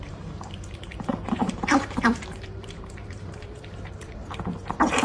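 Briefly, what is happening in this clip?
A small dog and a cat lapping from a shared bowl.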